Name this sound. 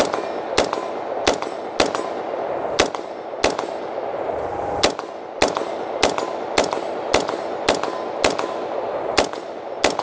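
rifle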